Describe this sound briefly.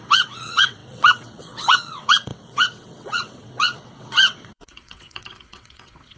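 A large dog whining in a quick series of about a dozen short, high-pitched calls, each rising and falling in pitch.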